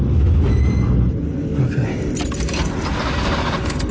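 Car keys jangling and clicking in the ignition over a low, steady rumble, in the second half in quick irregular rattles, as the driver tries to start a car that won't start.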